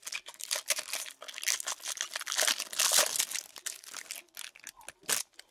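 Trading-card pack wrapper being torn open and crinkled by hand, a dense run of crackling that is densest midway, with one sharp crackle near the end.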